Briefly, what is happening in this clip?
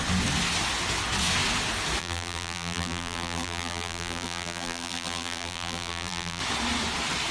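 Diesel engine of a self-loading concrete mixer truck running under load as its loader bucket works a gravel pile, the engine note rising and falling.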